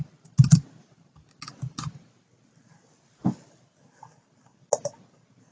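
Sparse computer keyboard and mouse clicks in small groups, the loudest a pair about half a second in.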